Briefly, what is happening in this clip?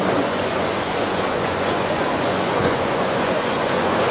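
Waves and wind rushing over the water.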